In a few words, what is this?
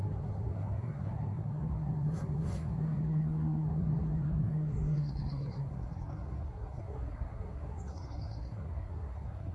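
engine hum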